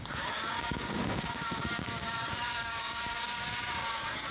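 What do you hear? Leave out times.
Electric drive motors and gearboxes of an Amewi 22518 RC bulldozer whining steadily as it crawls and pushes sand on its tracks.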